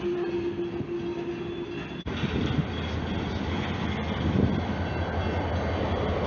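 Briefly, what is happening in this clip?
Loaded coal hopper cars rolling past on the rails with wheel noise and brief wheel squeals.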